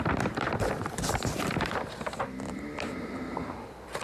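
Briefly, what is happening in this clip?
Handling noise close to the microphone.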